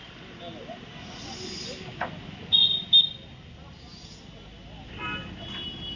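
Roadside street ambience with traffic hum and indistinct voices. A vehicle horn gives two short high toots about three seconds in, and a longer tone comes near the end.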